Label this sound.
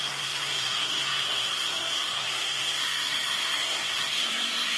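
jigsaw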